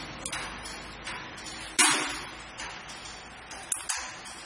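Small glass vials clinking against each other and the stainless steel feed table as they are pushed around by hand: a few sharp clinks with a short ring, the loudest near the start and about one and a half seconds in, with lighter ticks between.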